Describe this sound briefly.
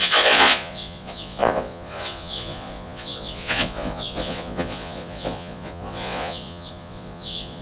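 Tape being pulled off the roll in rasping strokes and torn off.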